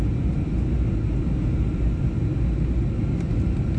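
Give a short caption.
Cabin noise inside an Airbus A321neo airliner during its approach to land: a steady low rumble of airflow and engines, with a faint steady whine above it.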